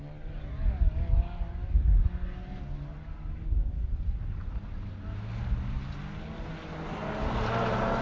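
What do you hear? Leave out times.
Small 1400cc rallycross hatchbacks racing, their engines revving up and dropping back through gear changes.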